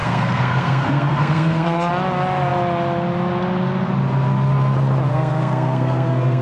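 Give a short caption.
Tuned Nissan S15 Silvia engine driven hard on track, its pitch climbing and dropping as the car accelerates and eases off.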